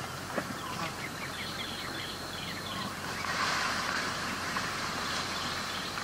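Outdoor ambience: a steady high drone over a haze of noise, with two spells of short chirping calls, several a second, and a soft click about half a second in.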